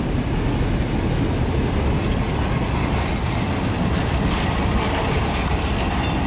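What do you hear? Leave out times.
Railway wagons of a goods train running past at close range, steel wheels rolling over the rails.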